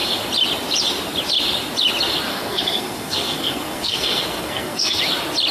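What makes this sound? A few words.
bird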